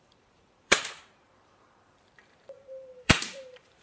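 Two sharp shots about two and a half seconds apart from a .22 SMK/Westlake B2 spring air rifle firing without dieseling. The rifle's compression chamber has been properly re-greased, so each shot is the plain spring-and-piston report, not the louder rimfire-like crack of a dieseling gun.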